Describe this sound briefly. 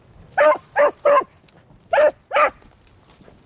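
Beagles giving short, pitched barks while trailing rabbit scent.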